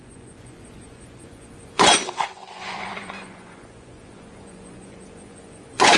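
Two handgun shots about four seconds apart, each followed by a fainter echo.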